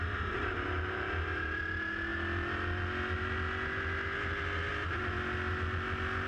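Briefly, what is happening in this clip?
Chevrolet V8 of an LMPC prototype race car, heard from the open cockpit. It revs up through the gears, with the pitch climbing and dropping back at each shift, and falls away with downshifts under braking before pulling hard again.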